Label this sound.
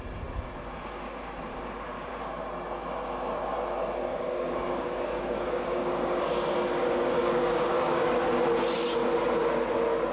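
electric train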